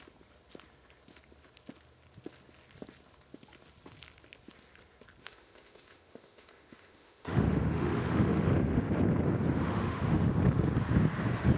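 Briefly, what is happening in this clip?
Light, irregular footsteps on a dirt path.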